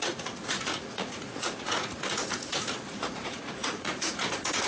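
Rain falling on the greenhouse, heard as many sharp, irregular taps of drops, several a second.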